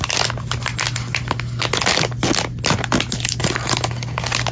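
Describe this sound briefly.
Crinkling and tearing of a blind box's packaging being opened by hand: irregular crackles throughout.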